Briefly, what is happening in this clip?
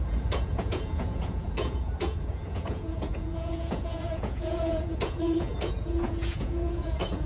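Amtrak Amfleet passenger coaches rolling past slowly as the Downeaster arrives, with a low rumble and a run of sharp clicks from the wheels crossing rail joints.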